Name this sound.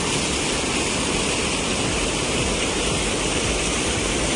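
stream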